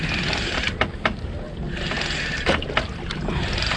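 Small outrigger boat under way: a steady low rumble, with water splashing against the hull in surges about every two seconds and a few sharp slaps.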